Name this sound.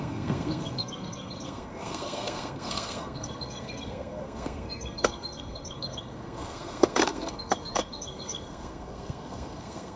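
bird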